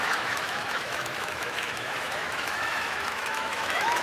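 Theatre audience applauding and laughing, a dense steady patter of many hands clapping with laughing voices mixed in.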